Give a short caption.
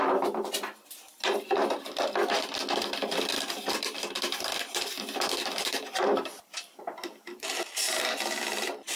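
Wooden parts and a plastic pipe being handled and set in place, with many knocks and scrapes.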